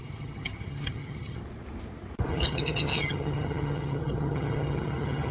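Red-wattled lapwing calling: a quick run of sharp, high notes ending in a falling note, and another single sharp note near the end. Under it a steady low engine-like rumble starts abruptly about two seconds in.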